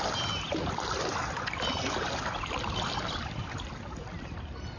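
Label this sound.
kayak paddling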